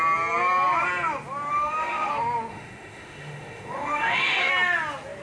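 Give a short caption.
Two cats yowling at each other in an angry standoff.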